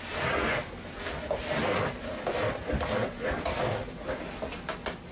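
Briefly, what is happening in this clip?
Flat floor mop with a dry disposable sheet swishing and rubbing over a wooden floor in irregular strokes.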